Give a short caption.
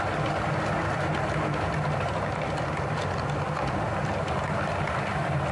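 OO-gauge model train, a Heljan Hymek diesel hauling coaches, running along the layout's track: a steady whirr of motor and wheels on rail that fades gradually as the train moves away.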